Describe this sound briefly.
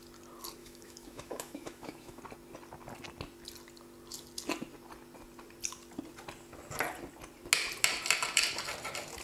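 A person chewing and biting into a pan-fried cauliflower pancake, with small scattered mouth clicks and crunches, over a faint steady hum.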